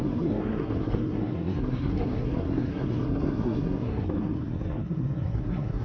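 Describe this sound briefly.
Dirt bike engine running hard under race load, its pitch rising and falling repeatedly as the throttle is opened and shut through turns and gear changes, heard from an on-bike camera over a steady rush of noise.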